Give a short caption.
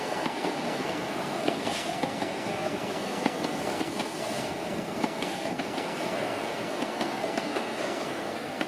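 Electric commuter trains passing over and under a steel truss railway bridge: a steady rumble with wheels clattering over rail joints.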